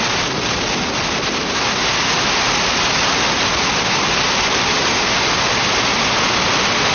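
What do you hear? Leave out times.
Floodwater rushing down a dam's concrete spillway and pouring out as spray, a steady loud rush of water noise.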